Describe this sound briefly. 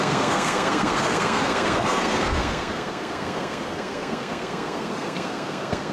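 Fast, muddy creek water rushing over rocks.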